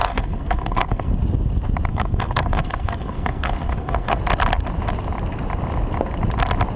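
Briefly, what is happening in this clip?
Bicycle ridden fast over a rough dirt forest trail: steady wind rumble on the camera's microphone with frequent sharp rattles and clicks as the bike jolts over the ground.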